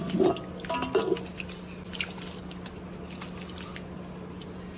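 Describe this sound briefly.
Chicken curry being tipped from a cooking pot onto rice in another pot.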